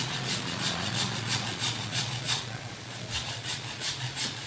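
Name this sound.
hacksaw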